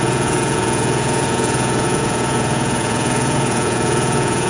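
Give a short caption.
Film projector running with a steady mechanical whir and hum.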